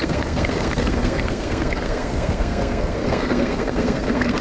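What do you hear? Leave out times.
Steady riding noise of a mountain bike on a trail, with wind on the microphone.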